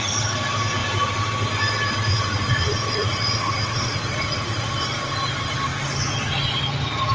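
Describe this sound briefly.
Diesel engines of loaded Mitsubishi Fuso trucks working hard on a hill climb: a steady low drone with faint whining tones above it. Heavy rain hisses throughout.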